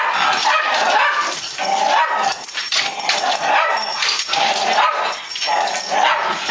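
Small dogs barking and yipping in a rapid, high-pitched string of repeated calls.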